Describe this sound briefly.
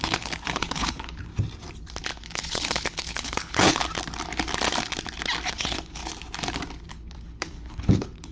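2020 Panini Absolute Football fat-pack wrappers crinkling and tearing open in gloved hands, with the cards inside rustling as they are flipped through. It comes in irregular rustles and small clicks.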